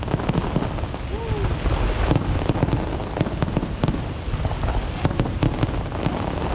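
Aerial fireworks going off in quick succession: a continuous rumble of booms with many sharp cracks throughout.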